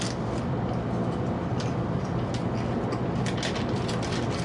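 Plastic bag of popcorn crinkling as a hand takes a handful, then popcorn being chewed, with scattered sharp crunches, over a steady low hum.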